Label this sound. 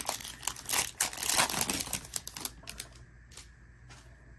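card pack wrapper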